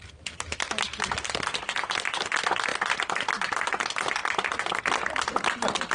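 A small group of people clapping, starting about half a second in and carrying on steadily.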